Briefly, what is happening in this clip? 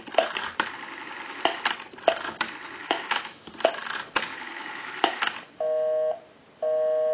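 Rotary dial of a European desk telephone being wound and let spring back several times, its return whirring and clicking out pulses.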